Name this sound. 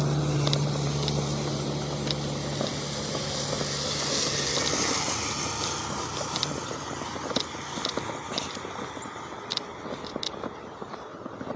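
car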